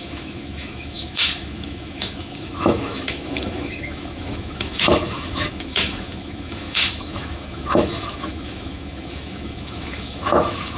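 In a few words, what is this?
cooking utensils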